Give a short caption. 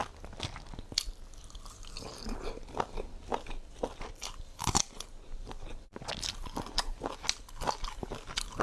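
A person eating: crisp, irregular crunching and chewing mouth sounds.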